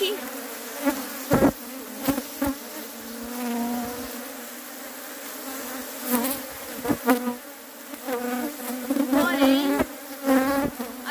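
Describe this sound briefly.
Many honeybees buzzing in a steady hum, with the pitch of single bees wavering up and down as they fly close past. There are a few short knocks.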